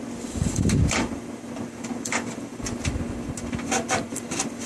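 Scattered light clicks and ticks as a video card is pressed and rocked into a PCI Express slot on a motherboard, with a dull bump of handling about a second in.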